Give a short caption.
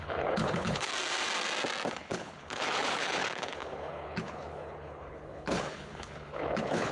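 Category F2 fireworks battery.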